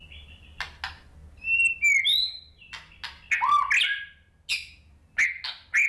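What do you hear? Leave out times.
White-rumped shama singing: a long run of loud, varied whistled phrases and chirps.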